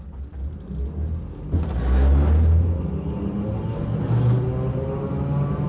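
Toei Arakawa Line streetcar starting off and accelerating, heard from inside the car. Its motor whine rises slowly in pitch as it gathers speed, with a loud rush of noise about one and a half seconds in.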